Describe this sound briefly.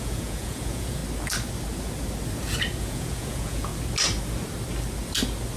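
Wet mouth clicks and lip smacks from tasting a hard lollipop.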